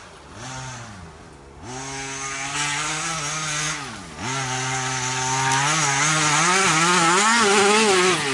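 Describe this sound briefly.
Small two-stroke gas engine of a 1/5-scale Maverick Blackout MT RC monster truck, fitted with a DDM Racing tuned pipe, revving up and down again and again as it drives, settling to a steady idle between bursts.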